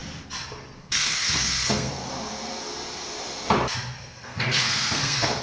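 Compressed air hissing from a pneumatic screen-printing machine's air cylinders and valves: a steady hiss with two loud bursts of exhausting air, each coming shortly after a click.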